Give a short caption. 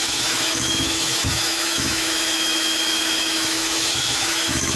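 Electric hand mixer running with a steady motor hum, its beaters whipping an egg-and-sugar batter in a glass bowl as oil is poured in, with irregular low knocks throughout.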